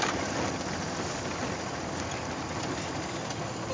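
Light aircraft's engine and airflow noise heard inside the cockpit, steady, as the plane runs along the runway close to the ground, with a brief click just after the start.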